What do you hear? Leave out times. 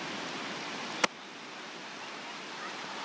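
Steady wash of low surf breaking on a sandy beach.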